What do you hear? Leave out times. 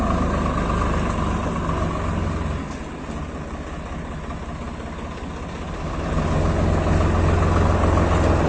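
Swaraj 855 FE tractor's three-cylinder diesel engine running.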